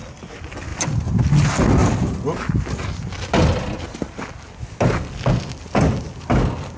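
The rusted rear door of a wrecked Ford Falcon sedan being swung and banged against the body, giving a string of about six sharp metal knocks and slams under a second apart in the second half. Laughter and voices are mixed in.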